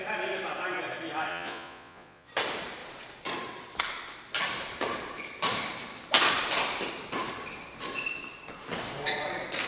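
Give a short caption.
Badminton rackets striking a shuttlecock in a doubles rally.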